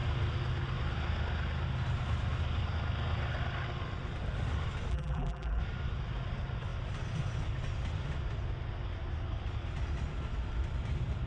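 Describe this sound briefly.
Double-stack intermodal freight train rolling past, steel wheels clattering over the rail joints.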